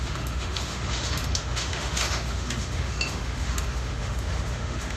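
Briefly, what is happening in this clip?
Cat eating wet food from a ceramic bowl: faint wet clicks of lapping and chewing. Now and then there is a small ringing clink as its mouth touches the bowl.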